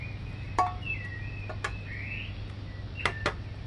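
Birds chirping in the background with short rising and falling calls, over a low steady hum, broken by a few sharp clicks and clinks of a metal can against a glass measuring cup and the countertop as coconut milk is poured and the can is set down.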